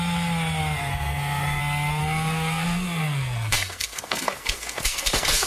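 Chainsaw revved up and held at full speed cutting into a hazel coppice stool; about three seconds in the revs drop away. After that comes a crackling, rustling run of snapping wood and moving branches.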